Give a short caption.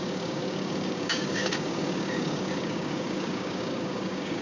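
A steady motor hum throughout.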